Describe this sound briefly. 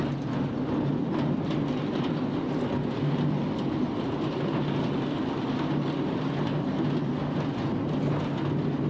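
Ear corn elevator running: a steady drive hum with the chain and flights clattering along the metal trough and ears of corn knocking as they are carried up.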